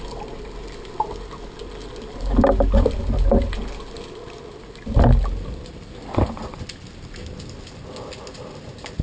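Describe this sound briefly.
Underwater water noise picked up through a camera housing as a diver handles a speared fish at the surface.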